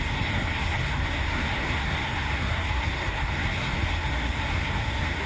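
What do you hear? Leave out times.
Loud, steady rush of wind and the plane's engine and propeller through the open door of a small single-engine plane in flight, with wind buffeting the camera microphone.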